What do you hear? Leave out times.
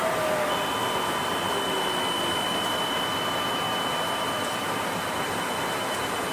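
Kanazawa Seaside Line 2000 series rubber-tyred automated guideway train running, heard from inside the car.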